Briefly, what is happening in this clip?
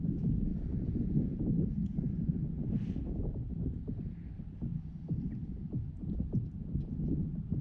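Wind buffeting an outdoor camera microphone: a low, uneven rumble.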